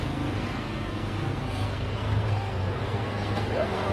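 A motor vehicle's engine running with a steady low hum that grows louder about halfway through, over general street noise.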